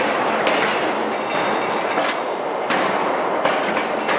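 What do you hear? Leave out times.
A forging press working a red-hot nickel alloy bar: a loud, continuous clattering machine din with frequent, irregular metallic clanks.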